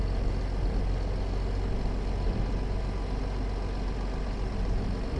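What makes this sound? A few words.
bus engine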